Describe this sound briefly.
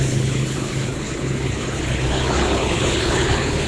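Street traffic passing.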